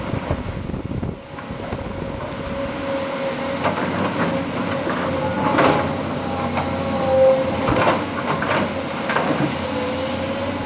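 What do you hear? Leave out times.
Tracked excavators at work: diesel engines running with a steady whine that wavers in pitch, broken by several sharp clanks.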